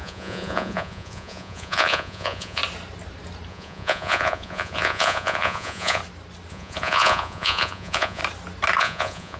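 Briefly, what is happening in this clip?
Plastic bone-shaped lids and tray of an Outward Hound Nina Ottosson dog treat puzzle clicking and clattering as a dog noses and flips the lids on a wooden floor. The clicks come in several short clusters.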